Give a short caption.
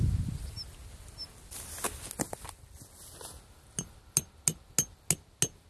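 A tent peg being hammered into the ground while pitching a tarp.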